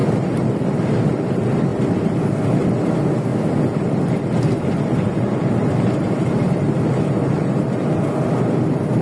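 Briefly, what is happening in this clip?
Steady engine and road noise inside a truck cab while cruising on an open highway.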